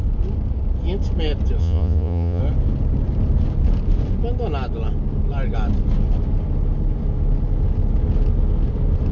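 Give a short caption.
Steady low drone of a Mercedes-Benz Sprinter van's engine and tyres heard from inside the cab while driving on a concrete road.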